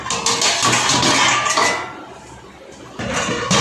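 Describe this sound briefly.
Stainless-steel pots and plates clanking against each other and the dishwasher's wire rack as they are loaded in. It comes in three bouts of clatter.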